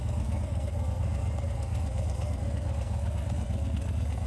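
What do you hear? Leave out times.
2013 Harley-Davidson Dyna Street Bob (FXDB) with a stock 103-cubic-inch V-twin, idling steadily through an aftermarket Bassani exhaust.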